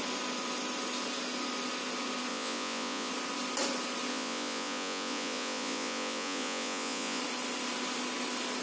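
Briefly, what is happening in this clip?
Board production-line machinery running with a steady hum and whine, where a vacuum suction-cup gantry loader and roller conveyors handle boards. A few short sharp clacks cut through.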